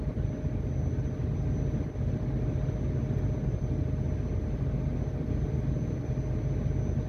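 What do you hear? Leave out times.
Steady low drone of a ship's engine, a continuous rumble with a thin high whine running above it.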